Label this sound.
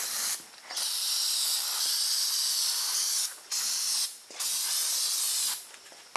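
aerosol spray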